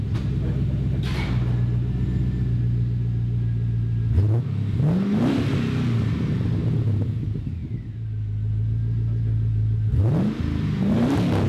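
Pontiac G8's engine idling through a newly installed Magnaflow exhaust, then revved up and back down a couple of times about four and a half seconds in and three or four more times near the end.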